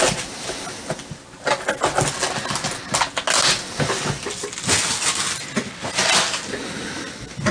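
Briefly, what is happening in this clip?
Plastic shrink wrap being torn open and peeled off a sealed Panini Obsidian football card hobby box.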